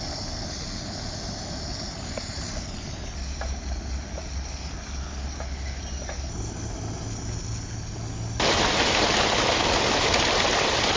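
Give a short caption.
Potatoes frying in masala in a wok, stirred with a plastic spatula, with a few light taps.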